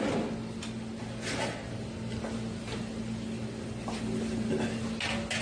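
A chef's knife slicing through a raw salmon fillet on a cutting board, with a loud scraping stroke right at the start and a few sharp knocks against the board near the end. A steady low hum runs underneath.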